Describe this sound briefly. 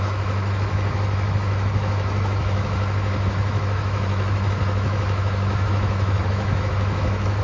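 Ford farm tractor engine running at a steady speed, heard from the driver's seat close to its upright exhaust muffler, a loud, even, deep hum that doesn't change.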